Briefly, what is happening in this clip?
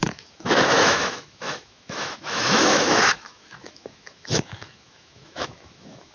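Close-up rustling and scraping of bedding, with knocks against the phone, as a sphynx kitten plays on the blankets.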